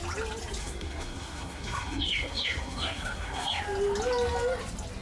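Hands washing dishes in a plastic basin of water, with splashing and dripping, while a bird gives several quick falling chirps about two to three and a half seconds in and once more near the end. A slow, low tune with held notes runs underneath.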